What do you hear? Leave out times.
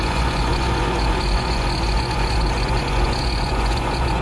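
ARB CKMAT12 twin 12-volt air compressor running under load, drawing close to 40 amps, a loud steady mechanical drone with a low hum. One of its two pumps is failing.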